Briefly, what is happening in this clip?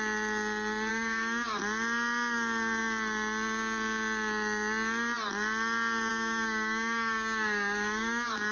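Stihl two-stroke chainsaw running under load as it rips lengthwise along a squared log in freehand milling.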